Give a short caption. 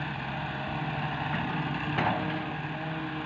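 Diesel engines of a tracked excavator and a Massey Ferguson tractor running steadily while sand is loaded.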